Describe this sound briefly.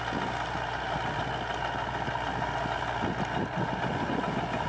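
Massey Ferguson half-track tractor's diesel engine running steadily under load, driving a rear rotary tiller through dry soil.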